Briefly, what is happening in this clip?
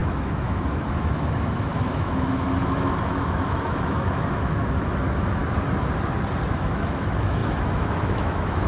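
Steady low rumble of distant city traffic, even throughout, with no calls from the crows.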